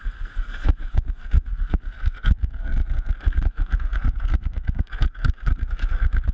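Toboggan speeding down an iced wooden chute: a rapid, irregular clatter of knocks as it rattles along, over a steady hiss and a heavy low rumble of wind buffeting the microphone.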